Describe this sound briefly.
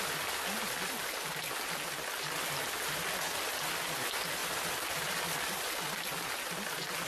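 Steady rain: an even hiss with scattered sharper drop ticks, the masking track of a subliminal-affirmation audio.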